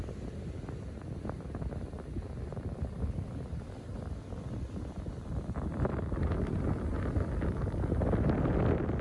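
Ocean surf washing on the beach under strong wind buffeting the microphone with a low rumble; the surf grows louder and hissier in the second half.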